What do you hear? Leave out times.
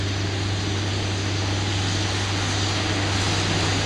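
Steam locomotive 01 1066 and its train rolling through the station: a steady rumble and hiss over a low hum.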